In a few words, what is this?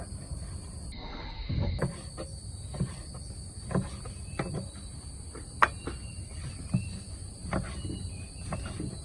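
knife chopping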